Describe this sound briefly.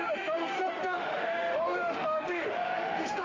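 A man speaking heatedly over several other voices talking at once, a continuous din of overlapping speech in a large chamber.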